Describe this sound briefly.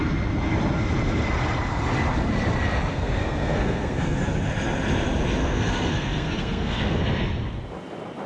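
Airbus A320-214 jet engines running as the airliner passes, a whine gliding slowly down in pitch over a steady jet roar.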